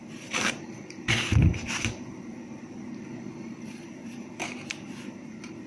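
Hand pliers being handled while bending thin stainless-steel wire: a pair of pliers is set down and another picked up, with a dull thump and a few clicks a little over a second in, then light clicks of the pliers on the wire.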